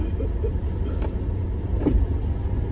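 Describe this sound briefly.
Low steady rumble of a car idling, heard from inside the cabin.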